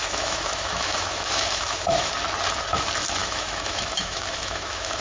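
Rice-flour sheet for bánh cuốn sizzling in a hot nonstick frying pan as it is rolled up, with many small crackles. A utensil clicks sharply against the pan twice, about two and three seconds in.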